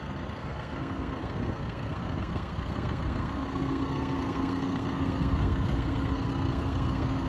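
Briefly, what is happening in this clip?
2017 John Deere 710L backhoe loader's diesel engine running while the backhoe boom and bucket are worked. A steady droning tone holds for long stretches as the hydraulics take load.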